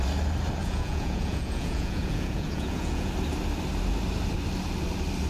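Concrete mixer truck's diesel engine running steadily: a deep rumble under a wide hiss.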